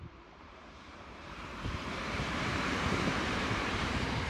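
A London Northwestern Railway Class 350 Desiro electric multiple unit passing on the main line: a rushing of wheels on rail and air that swells over about two seconds and peaks as the train draws level. Wind buffets the microphone underneath.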